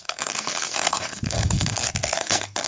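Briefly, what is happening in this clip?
Cardboard and plastic toy packaging being torn open and crinkled by hand: irregular crackling and ripping.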